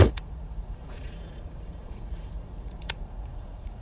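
A single short thump about a quarter second in, followed by a faint click. Then low handling and outdoor background noise, with one sharp click about three seconds in.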